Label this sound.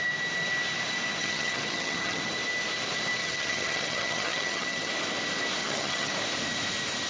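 jet engine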